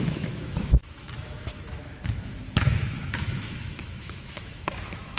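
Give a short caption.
Scattered sharp knocks and thuds echoing around a large gymnasium with a hardwood floor.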